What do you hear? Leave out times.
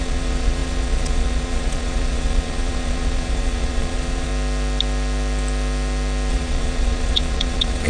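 Steady electrical mains hum in the recording, with a few short mouse clicks.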